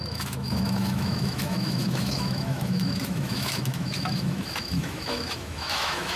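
A cricket chirping steadily in short, even chirps of one high pitch, about two a second. There is a single sharp click just after the start and a brief rustle about five and a half seconds in.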